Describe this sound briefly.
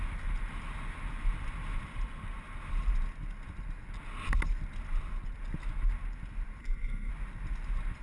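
Downhill mountain bike on a fast descent.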